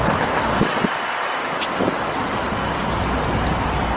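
Steady outdoor background noise: a low rumble under an even hiss, with a few faint clicks.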